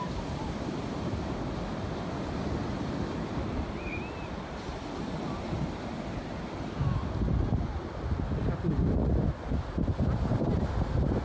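Atlantic surf breaking and washing up a sandy beach, a steady rush. About seven seconds in, wind starts buffeting the microphone in loud low gusts.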